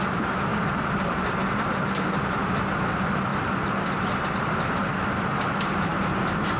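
Steady running noise inside a moving passenger train carriage: a constant low hum under a rushing noise, with faint irregular light clicks.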